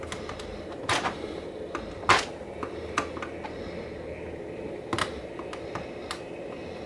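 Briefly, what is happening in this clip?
Sharp clicks and taps of hand tools on a keyboard circuit board as key switches are desoldered.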